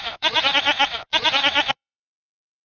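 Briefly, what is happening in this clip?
A falling pitched tone ends.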